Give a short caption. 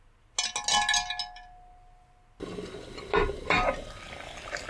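Kitchen handling sounds: a few short rustles and a knock.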